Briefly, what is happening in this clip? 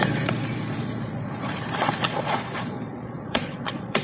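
Knife blade chopping into the hard husk of a hand-held cacao pod: a few sharp strikes.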